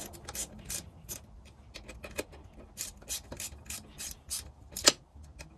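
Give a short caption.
Irregular clicks, taps and scrapes of hand tools and small metal parts being handled during assembly work, over a steady low hum.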